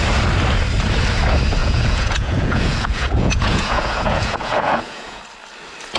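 Wind rushing over the microphone and a mountain bike rattling down a trail at speed, with a few sharp knocks from the bike. About five seconds in it drops away suddenly to a much quieter hush.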